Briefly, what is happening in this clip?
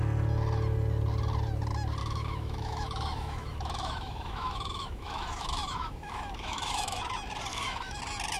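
A flock of common cranes calling: many rolling trumpeting calls in quick succession, overlapping, over the fading last notes of a guitar.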